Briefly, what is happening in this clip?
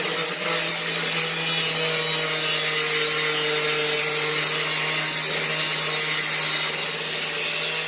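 Handheld angle grinder running and grinding the steel of a machete blade to clean up its surface.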